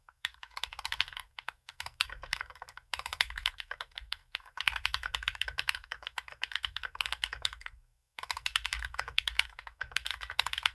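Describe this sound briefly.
Typing on an NK65 Aluminum V2 mechanical keyboard with aluminum case and plate, lubed and broken-in NK_ Cream linear switches and doubleshot PBT keycaps, its case dampened with polyfil. A few separate keystrokes come first.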